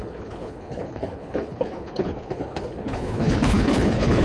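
A dense, steady clattering of many close-packed clicks, growing louder about three seconds in.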